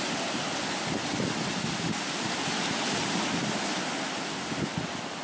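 Small ocean waves washing over a rocky shoreline: a steady rush of surf that swells a little midway, with brief wind gusts on the microphone.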